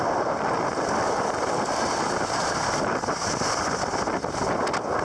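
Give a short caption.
Wind rushing over the microphone of a camera skiing downhill at speed.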